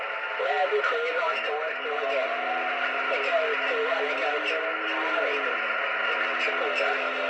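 Single-sideband voice received through the RS-44 amateur radio satellite: a distant operator talking, thin and narrow-band over steady hiss, with a low steady whistle joining about one and a half seconds in; the received signal cuts off abruptly at the end.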